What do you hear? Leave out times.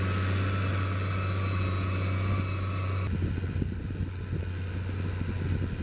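Case IH 1056 XL tractor's six-cylinder diesel engine running steadily under load while pulling a four-furrow plough.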